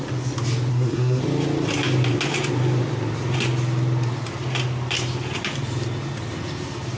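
Sponge scrubbing a glass door pane: a low rubbing drone that comes and goes with the strokes, with a few sharp taps and knocks.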